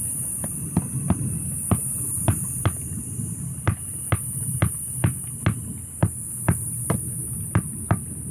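Wooden stake being driven into the ground with a small hatchet: about sixteen sharp knocks, roughly two a second, stopping near the end.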